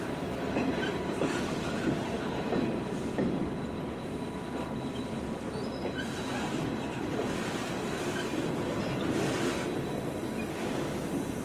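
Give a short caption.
Steel wheels of loaded railroad flatcars rolling past at close range: a continuous rail rumble broken by irregular clacks as the wheels cross rail joints, with a faint steady high tone over it.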